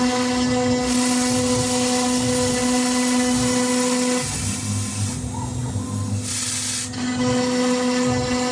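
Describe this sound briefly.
Leapion 1325 CNC router's spindle running at a steady high whine while its bit engraves letters into MDF, with the rasp of the cut over it. A few short, louder bursts of cutting noise stand out along the way.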